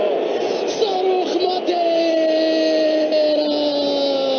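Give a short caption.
A football commentator's drawn-out goal cry.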